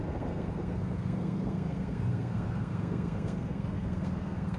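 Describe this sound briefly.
Small motorcycle engine running at a low, steady speed while being ridden, a continuous low hum that holds one pitch.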